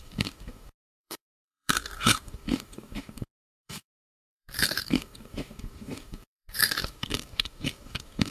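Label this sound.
eating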